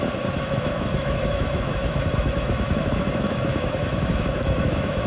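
Steady background hum and hiss, constant throughout with no distinct events: machine-like room noise.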